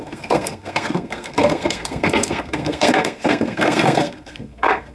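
Clear plastic packaging crinkling and clattering as it is handled and pulled apart by hand, in irregular crackles with short pauses.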